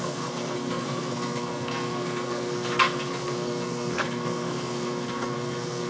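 Motorized treadmill running with a steady hum, while a dog's paws tap lightly on the moving belt. One sharper, louder click about three seconds in.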